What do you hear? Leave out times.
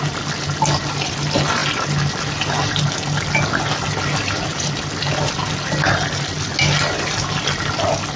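Wooden spoon stirring a simmering chicken stew in a nonstick pan, the stew bubbling and scraping softly.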